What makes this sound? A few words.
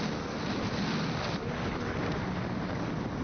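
motorcycle engine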